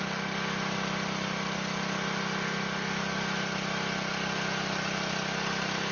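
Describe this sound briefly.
Brand-new Honda GX200 single-cylinder four-stroke engine running steadily on its first run.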